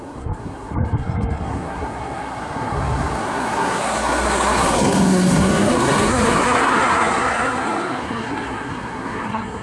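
Audi A6 Avant 4.2-litre V8 on its original exhaust driving past, its engine note and tyre noise building, peaking about five and a half seconds in and fading away.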